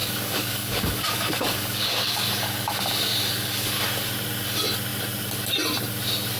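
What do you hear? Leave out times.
Steady low electrical hum with scattered small clicks and soft, short hissy noises.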